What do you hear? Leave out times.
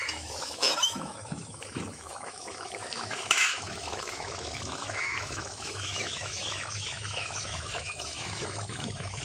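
Chicken curry boiling in water in an open pot, a steady bubbling noise, with several sharp clinks of a utensil against the pot. The curry is nearly cooked.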